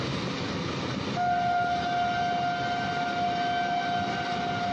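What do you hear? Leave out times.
Long freight train, the Super Vasuki, running past a station platform.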